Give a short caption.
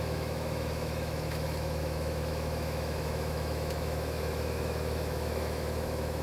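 Cessna 182G Skylane's six-cylinder Continental O-470 engine and propeller running steadily in cruise flight, a constant drone heard inside the cockpit.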